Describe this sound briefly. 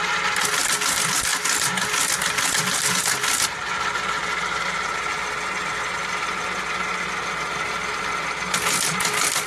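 AN/UGC-77 teletype running: its motor hums steadily while the mechanism clatters in bursts of rapid clicking.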